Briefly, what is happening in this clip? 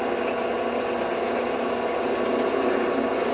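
Benchtop drill press motor running steadily with a 1/16-inch bit, drilling small holes through thin copper sheet backed by wood.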